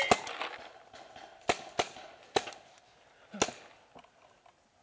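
Paintball marker firing: a quick string of about three shots right at the start, then four single shots spaced out over the next few seconds.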